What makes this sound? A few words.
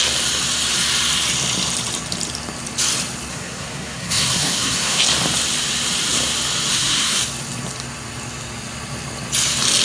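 faucet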